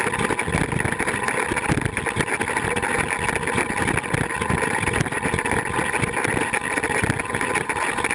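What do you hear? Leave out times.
Flying-fox trolley running along its steel cable: a loud, steady rolling whir from the pulleys, with wind buffeting the camera fixed to the trolley frame.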